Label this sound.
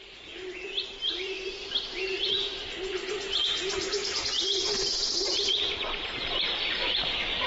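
bird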